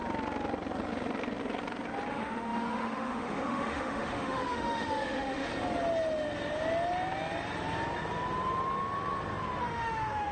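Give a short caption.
Bell 412 helicopter flying overhead, its rotors and twin turbine engines running steadily.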